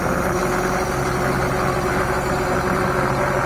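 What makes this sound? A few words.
tractor engine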